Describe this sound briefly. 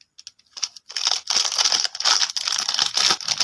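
Metallised plastic wrapper of a Dream chocolate sandwich biscuit being handled and torn open.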